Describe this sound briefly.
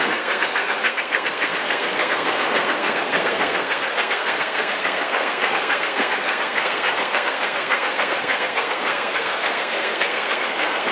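A narrow-gauge steam train heard from an open passenger car: a steady rushing of the locomotive's steam exhaust, with the wheels clicking along the rails.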